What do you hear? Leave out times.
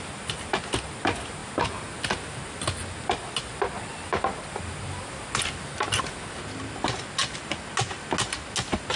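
Bamboo being chopped with a blade.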